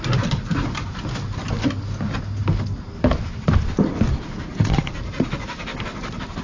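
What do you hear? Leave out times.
An Aussiedoodle puppy panting, mixed with short clicks and steps on wooden deck boards and grating.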